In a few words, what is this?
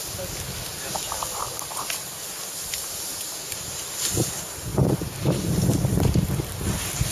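voices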